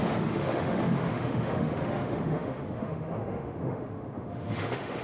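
A thunderstorm sound track: steady rain with a deep rolling rumble of thunder. The hiss thins for about a second and a half, three seconds in, then swells back.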